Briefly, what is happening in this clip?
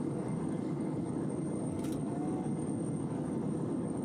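Steady drone of a jet airliner in its climb, heard inside the cabin: engines and rushing air.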